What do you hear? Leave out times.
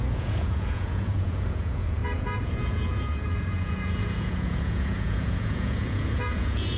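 Road traffic heard from inside a moving auto-rickshaw: a steady low engine and road rumble, with other vehicles' horns honking several times.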